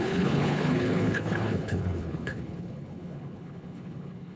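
A motor vehicle's engine running past, loudest at the start and fading away over about three seconds. A few light metallic clicks come in the middle.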